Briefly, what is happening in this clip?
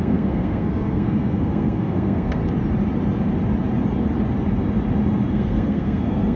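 Airbus A319 airliner cabin noise in flight on approach, heard from a window seat by the wing: a steady drone of engines and rushing air, with a constant low hum.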